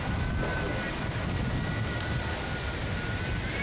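Wind buffeting the microphone in uneven low gusts, with a faint thin steady whine in the background that steps up in pitch near the end, and a single sharp click about halfway through.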